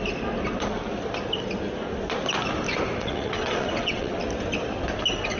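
Badminton doubles rally: sharp cracks of rackets striking the shuttlecock at uneven intervals, the loudest near the end, with short squeaks of players' shoes on the court floor.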